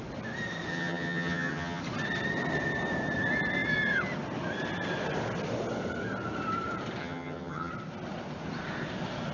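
Steel looping roller coaster train rumbling through its vertical loop, with riders screaming in several long held cries over the rushing noise.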